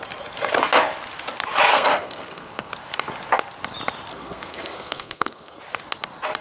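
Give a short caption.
Wood campfire crackling with frequent sharp pops beneath a pancake frying in a small pan.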